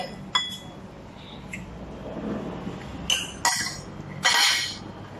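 Metal spoon and fork clinking against a ceramic bowl while eating noodles: about seven short, sharp clinks spread out, the loudest and longest a little past halfway.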